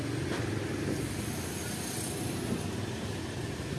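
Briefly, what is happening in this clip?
Diesel locomotive running with a steady low engine hum.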